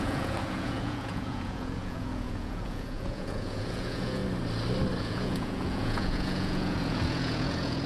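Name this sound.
car engine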